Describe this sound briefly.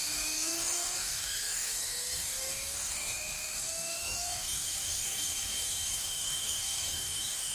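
Electric ducted fan, a shortened Wemotec fan driven by a HET brushless motor, running up on a thrust-test stand.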